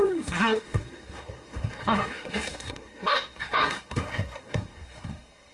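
Two Maltese dogs barking in play while they wrestle: a series of sharp, high barks that stops a little over five seconds in.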